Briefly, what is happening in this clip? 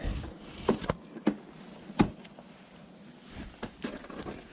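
Ice tool picks striking into water ice.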